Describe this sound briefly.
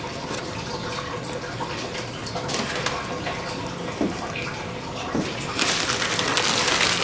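Plastic and foil packaging rustling and crinkling as a bag of kale is handled and lifted out of an insulated box liner.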